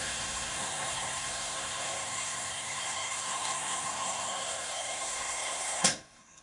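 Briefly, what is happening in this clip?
Motor of a custom-made motorcycle table hoist running steadily with a whine while it raises the platform.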